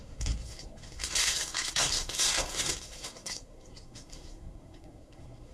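Trading cards being handled by hand: cards sliding and flicking against one another, with light clicks throughout. A louder rustling burst runs from about a second and a half to three and a half seconds in.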